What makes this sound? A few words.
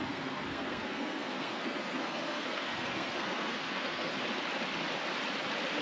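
canal water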